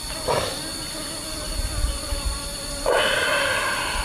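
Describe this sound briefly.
Ambient animal-like soundscape: several steady high-pitched tones and many scattered short chirps over a faint hiss.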